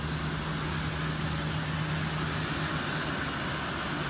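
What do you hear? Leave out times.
Steady mechanical drone with an electrical hum and a faint high-pitched whine, unchanging throughout, like ventilation or a running machine.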